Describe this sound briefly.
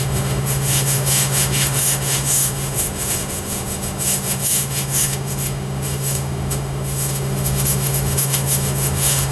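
Metal scraping and scratching as a freshly quenched damascus knife blade, held in steel tongs on a rag, is worked over and black flakes come off it. The scratching is irregular and comes in two long stretches.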